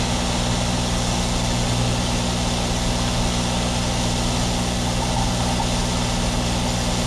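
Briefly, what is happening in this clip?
Steady hiss of a hot air rework station blowing hot air onto a circuit board to reflow solder paste, over a low electrical hum.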